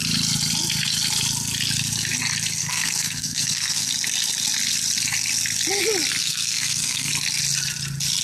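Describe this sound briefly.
Garden hose spray nozzle jetting a steady stream of water onto a truck's wheel and tire, splashing and spattering onto the wet concrete, to rinse off wheel cleaner and loosened brake dust.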